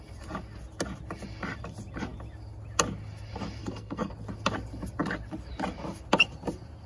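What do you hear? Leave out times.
Flat-blade screwdriver tightening a worm-drive hose clamp on the rubber intake duct at the mass airflow sensor: small irregular clicks and scrapes as the clamp screw turns, over a steady low hum.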